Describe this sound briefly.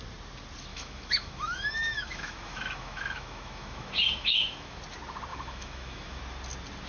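Black-throated laughingthrushes calling.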